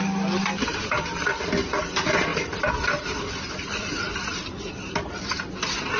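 Long metal ladles stirring food in two large steel cooking pots, scraping along the pot sides and knocking against the rims at irregular moments.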